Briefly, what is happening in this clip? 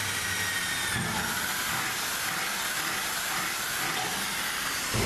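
Electric drill running, its bit boring down through an aluminium fuel tank's mounting bracket into the pickup bed floor; a steady noisy drilling sound with a motor whine that shifts slightly in pitch.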